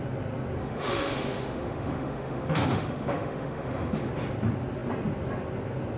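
A lifter's short hissing breath about a second in, then one sharp knock, the loudest sound, and a few lighter clicks as a loaded barbell is walked out of a squat rack.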